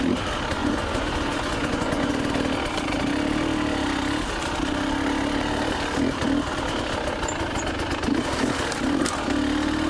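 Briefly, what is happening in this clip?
Two-stroke enduro motorcycle engine, a Husqvarna TE300i, running with a note that rises, dips and breaks up as the throttle is worked.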